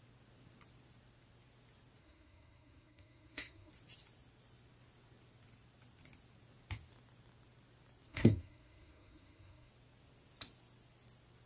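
A precision screwdriver and tiny steel screws give scattered light clicks and taps as the screwed caseback of an Armitron Pro Sport watch is unscrewed and lifted off. A duller knock about two-thirds through is the loudest sound.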